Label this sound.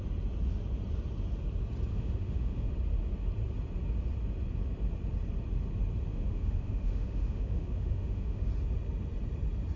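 car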